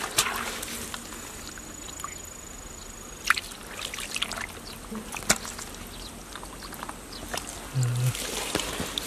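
Hands splashing and squelching through a shallow muddy puddle while groping for fish, with small scattered splashes and clicks of water and mud.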